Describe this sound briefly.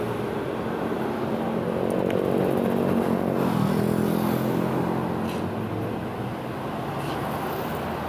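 Motorcycle engine running steadily while riding through city traffic, with road and traffic noise.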